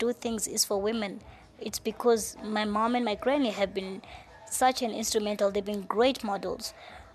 Makokoba, Bulawayo, Zimbabwe - Soneni Gwizi talking life…
And here’s the beginning of the interview with Soneni, the beginning of her story….
27 October 2012